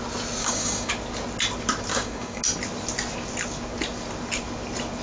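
Eating sounds as a lettuce-wrapped mouthful of raw mullet sashimi is taken and chewed: scattered short sharp clicks from mouth and chopsticks, the loudest about two and a half seconds in, over a faint low hum.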